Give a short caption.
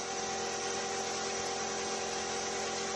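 Steady electric motor hum with several held tones and no change in level.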